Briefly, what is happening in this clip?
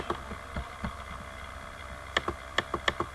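Scattered sharp computer clicks over a faint steady hum.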